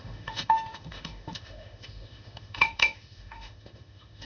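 Sharp clinks and knocks of a wooden pestle and spoon against a clay mortar while papaya salad is pounded and mixed. The loudest clink comes just under a second in, and two more ring out close together about three seconds in.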